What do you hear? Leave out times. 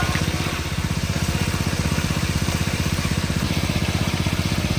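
Chicken wings deep-frying in a wok of hot oil, a steady sizzle and bubbling, over a low steady rumble. The sizzle changes abruptly several times.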